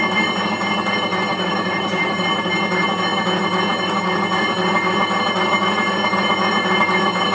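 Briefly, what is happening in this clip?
Stationary exercise bike's flywheel whirring steadily under continuous pedalling, growing gradually louder.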